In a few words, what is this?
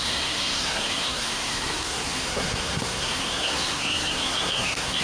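bird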